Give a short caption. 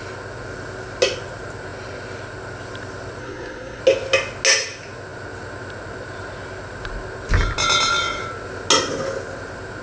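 Kitchenware clinking and knocking as food is scraped out of a bowl into a pot: a few scattered knocks, a short scrape.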